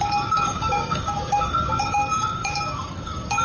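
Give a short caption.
Bells on a herd of goats clanking unevenly as the animals move over rocks, with hooves clicking on stone.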